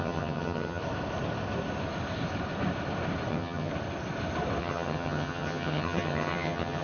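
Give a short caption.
Cabin noise inside a moving bus: a steady engine and road-noise drone.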